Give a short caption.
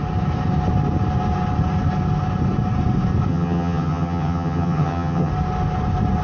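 Tractor engine running steadily under load while it pulls a spading machine working the soil: a continuous low drone with a faint steady whine above it.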